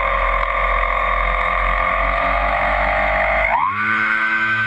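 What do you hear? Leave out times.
Twin brushless electric motors and propellers of a Multiplex Twinstar RC plane, heard from on board.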